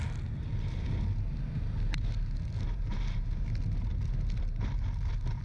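Steady wind rush on the camera's built-in microphone and wet-road noise from a Honda 700 Deauville V-twin touring motorcycle riding in the rain, its engine running underneath. One sharp tick about one and a half seconds in.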